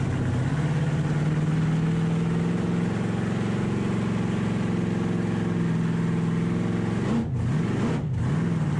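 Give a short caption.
Supercharged engine of a 1,700 hp burnout car, heard from inside the cabin while driving.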